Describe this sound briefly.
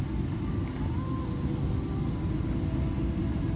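Steady loud rumble of a Boeing 777-200ER's jet engines and airflow, heard inside the passenger cabin, with faint tones above it that shift in pitch now and then.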